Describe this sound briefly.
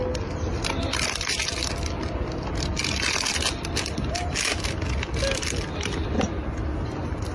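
Plastic snack-cake wrapper crinkling and tearing in several short bursts as a macaque bites and pulls it open.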